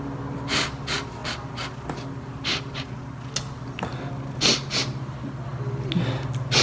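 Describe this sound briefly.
A person crying quietly.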